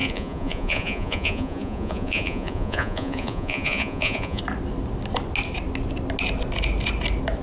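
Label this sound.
finger tapping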